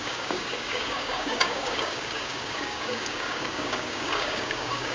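Tofu cubes deep-frying in hot oil in a wok: a steady sizzle with scattered pops and crackles.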